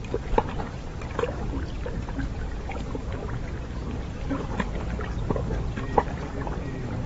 Asker, Norway, on a bridge